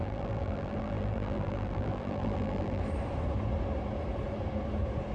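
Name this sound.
train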